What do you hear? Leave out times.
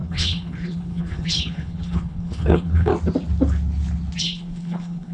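Backyard chickens clucking low and pecking at scattered grain, with a few short sharp scratchy sounds and a steady low hum underneath.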